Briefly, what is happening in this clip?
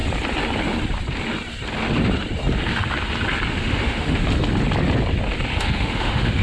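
Wind rushing over a chest-mounted GoPro's microphone as a mountain bike rolls fast down dry, dusty dirt trail, with tyre noise on the dirt and the bike rattling over bumps.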